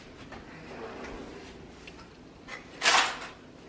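A kitchen cutlery drawer is pulled open about three seconds in, a short sliding rush of noise that is the loudest sound. Before it there are only a few small clicks and handling noises.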